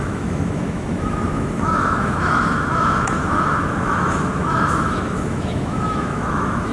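A bird cawing harshly, again and again, from about one and a half seconds in. Two sharp clicks sound near the start and near the middle.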